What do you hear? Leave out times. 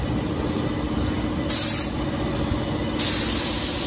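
Compressed-air paint spray gun hissing in repeated bursts as the trigger is pulled and released, spraying paint onto a metal frame, over a steady machine hum.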